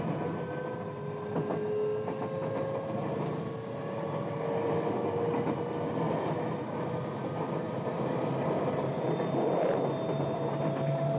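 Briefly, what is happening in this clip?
JR West 521 series electric train with Toshiba IGBT-VVVF drive heard on board while running: the traction motor whine rises slowly in pitch as the train gains speed, over the rumble of the wheels. Rail-joint clicks sound throughout.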